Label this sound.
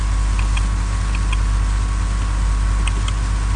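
electrical hum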